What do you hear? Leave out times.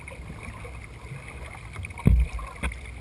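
Kayak paddling on calm water.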